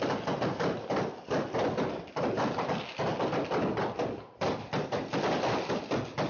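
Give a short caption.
Fireworks display: aerial shells bursting in a dense, rapid barrage of loud bangs and crackles.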